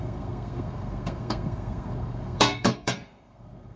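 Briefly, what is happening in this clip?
Scattered metal clicks and knocks as a steel electrical panel cover is closed and its latch tab worked with a pliers multitool.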